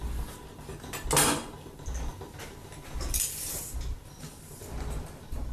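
Hand tools clinking and being set down on wooden boards, with a sharp metal clank about one and a half seconds in, a brief rustle about three and a half seconds in, and dull knocks of boards and hands on the worktable throughout.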